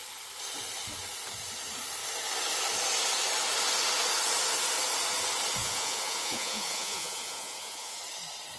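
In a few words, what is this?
frying food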